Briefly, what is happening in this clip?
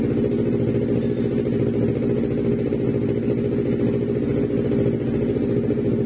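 Yamaha R3's 321 cc parallel-twin engine idling steadily through a freshly fitted Akrapovic full-system exhaust.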